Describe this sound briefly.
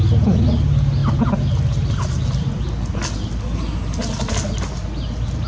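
Cockerel and chicks clucking, with short sharp ticks scattered through.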